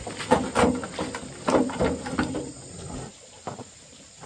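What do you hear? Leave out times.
A wheelbarrow load of earth tipped out onto the ground, with soil spilling and scraping, in several rounds of rustling, scraping work broken by a few sharp knocks.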